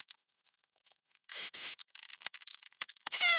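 Hand tool working metal and wood at the wall framing around a punctured copper pipe: small clicks and taps, and two short squealing scrapes about a second and a half apart.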